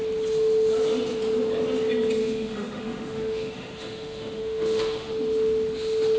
Berlin, Hamburger Bhf, exhibition - berlin, hamburger bhf, exhibition
Inside the left wing of the exhibition building on the first floor. The sound of the Ikeda exhibition db and visitors walking around - here the white room.
soundmap d - social ambiences, art places and topographic field recordings
Invalidenstraße, Berlin, Germany, 7 February 2012